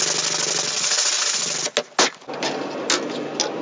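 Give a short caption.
Woodworking power tools in turn.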